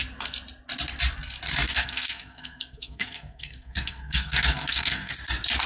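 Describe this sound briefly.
Snap-off utility knife blade cutting into a crumbly soap block.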